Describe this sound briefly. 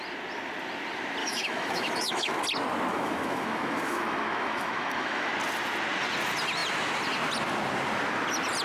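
Eurasian tree sparrows giving short, sharp chirps, scattered singly and in quick groups of two or three.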